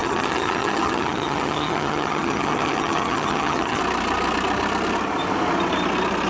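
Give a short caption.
Several vintage Caterpillar diesel crawler tractors running steadily under load, one towing a scraper and others pushing soil with their blades.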